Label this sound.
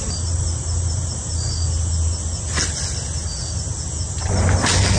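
insects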